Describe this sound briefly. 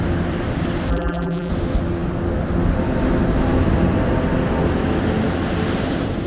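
Ambient background track: a steady rushing wash like surf, with faint held tones underneath.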